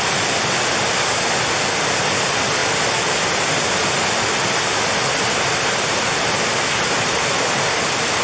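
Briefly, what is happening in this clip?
Jungle waterfall and river cascade rushing over rocks, a steady, unbroken rush of water.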